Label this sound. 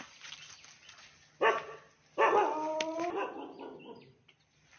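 dog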